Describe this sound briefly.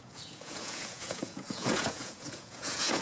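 Cardboard box and packing material rustling and scraping as a heavy metal steering-column assembly is handled and set into the box.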